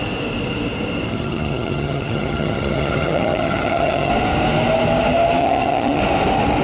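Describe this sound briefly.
Keikyu New 1000 series train's IGBT-VVVF inverter and traction motors whining as the train pulls away and accelerates. A steady high whistle comes first.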